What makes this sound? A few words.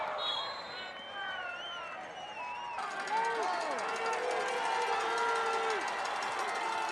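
crowd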